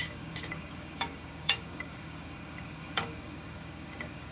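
A slotted spatula scraping and tapping against a non-stick frying pan while diced pork and potatoes are stirred, with about half a dozen sharp scrapes and clicks, the loudest about one and a half seconds in. A steady low hum runs underneath.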